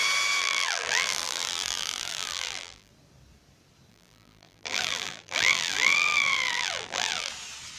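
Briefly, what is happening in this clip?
Corded electric hand drill boring into a wooden frame, its motor whine wavering in pitch.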